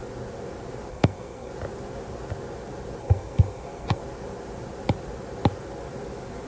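Stylus tapping on a tablet's glass screen: about seven short, sharp clicks spaced irregularly, over a faint steady hum.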